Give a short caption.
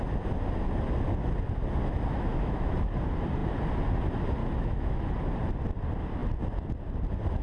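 Wind rushing over the microphone of an action camera mounted on a moving vehicle, mixed with road and engine noise: a steady low rush with no changes.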